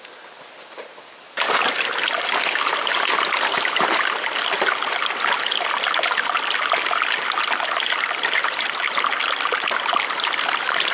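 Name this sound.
trickling water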